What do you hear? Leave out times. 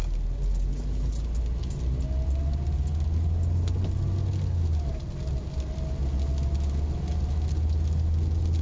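A car driving on a wet road, heard from inside the cabin: a steady low engine and tyre rumble.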